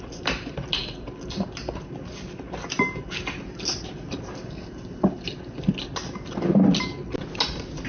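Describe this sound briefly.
Close-up eating sounds of roast chicken being eaten by hand: chewing, biting and wet lip smacks, heard as scattered small clicks.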